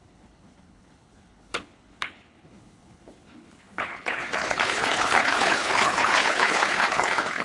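Two sharp snooker-ball clicks about half a second apart: the cue striking the cue ball, then the cue ball hitting the black for a pot. About two seconds later the audience applauds for about four seconds, then the applause dies away.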